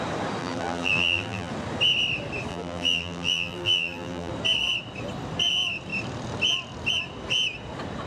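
A hand-held whistle blown in about a dozen short, sharp, high blasts in a rough rhythm, over the steady noise of a crowd.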